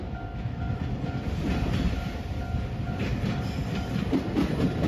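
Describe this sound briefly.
Electric train of Kyushu Railway Company passing close, a steady rumble with its wheels clicking sharply over the rail joints.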